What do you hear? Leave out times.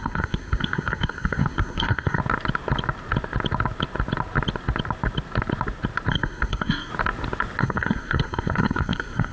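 Bicycle-mounted action camera rattling and clicking nonstop in its mount as the bike rides over rough asphalt, over a low rumble.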